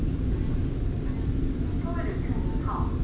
Guishan Dist., Taoyuan City - In the car
In the car, Taoyuan International Airport MRT, from National Taiwan Sport University Station to Chang Gung Memorial Hospital Station